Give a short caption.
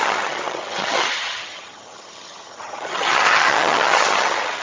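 Ocean surf.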